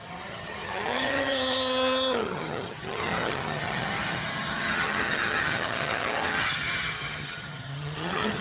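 Snowmobile engines revving hard as a sled accelerates past: the pitch climbs about half a second in, holds high for a second or so, then falls away, followed by more rising and falling revs and another burst of throttle near the end.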